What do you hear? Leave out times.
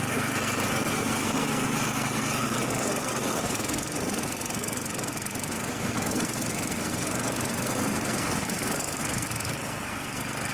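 Small engine of a MARKO tiller driving a belt-driven snow-thrower attachment, running steadily while clearing snow.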